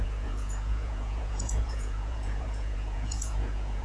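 Two faint computer mouse clicks, about a second and a half apart, over a low steady hum.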